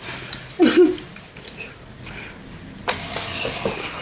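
A boy's short voiced groan about half a second in, then a breathy rush of air lasting about a second, with a few light clicks.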